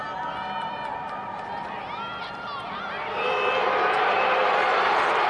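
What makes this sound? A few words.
crowd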